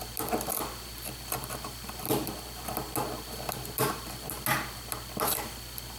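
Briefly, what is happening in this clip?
Hook pick working the pins of a euro profile cylinder lock held under tension: faint, irregular metallic ticks and scrapes.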